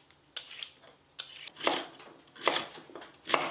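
Daikon radish being peeled, with faint scrapes, then chopped with a chef's knife on a wooden cutting board: three firm knife strokes a little under a second apart in the second half.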